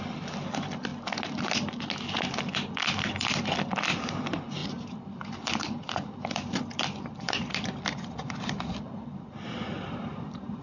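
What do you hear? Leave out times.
Plastic snack pouch of pickled chicken feet crinkling and tearing as it is opened by hand.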